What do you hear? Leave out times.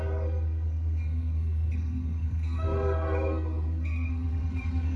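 Air horn of a train led by two EMD GP60 diesel locomotives, blown as a chord: a long blast, a short one and a long one.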